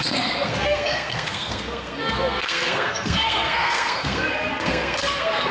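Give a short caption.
Gym sounds of a girls' basketball game: a basketball bouncing on the hardwood floor and voices calling out, echoing in the large gym.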